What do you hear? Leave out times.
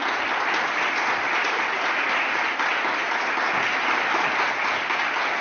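Audience applauding steadily, a dense clapping that holds at an even level throughout.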